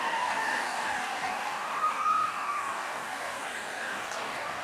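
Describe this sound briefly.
Several fire-rescue emergency vehicle sirens sounding together in slow rising and falling tones as the vehicles drive away, gradually fading.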